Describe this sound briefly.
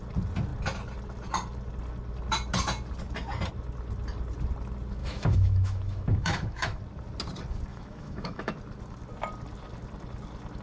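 Dishes clattering and a spoon scraping pan-fried corn out of a metal saucepan into a small bowl.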